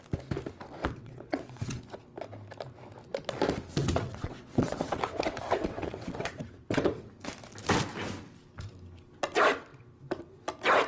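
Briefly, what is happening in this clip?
Clear plastic shrink-wrap being slit with a knife and torn off trading-card boxes: irregular crinkling and tearing.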